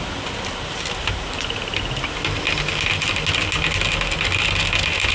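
Loose laptop keyboard being handled, its plastic keys clicking and rattling in an irregular patter that grows busier from about two seconds in.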